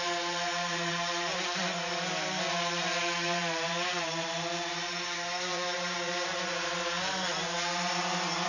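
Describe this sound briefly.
DJI Phantom 3 Standard quadcopter hovering, its four motors and propellers giving a steady buzzing whine.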